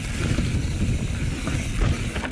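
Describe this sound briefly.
Mountain bike riding down a leaf-covered dirt singletrack, heard from a camera on the rider's chest: tyres rolling over dry leaves and dirt, the bike rattling over bumps, the rear hub's freewheel ratchet ticking, and a steady rumble of wind on the microphone.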